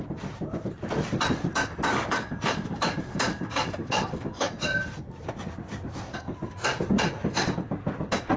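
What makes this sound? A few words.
bucket mixing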